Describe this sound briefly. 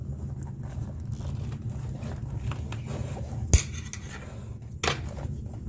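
Leather lace being threaded and pulled through the web holes of a baseball glove: soft rustling and handling.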